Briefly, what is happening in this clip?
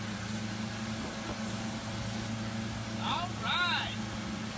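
Pontoon boat's outboard motor running steadily under tow load, a constant low hum over the rush of the wake and wind on the microphone.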